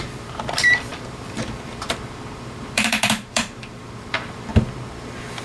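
Clicks of a Kasuntest ZT102 multimeter being switched between functions, its rotary selector and buttons clicking, with a short beep about half a second in and a quick run of clicks about two and a half seconds in.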